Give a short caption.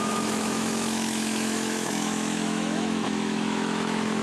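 Several modified racing lawn mowers running hard around the track, their small engines' overlapping notes rising and falling in pitch as they come past and draw away.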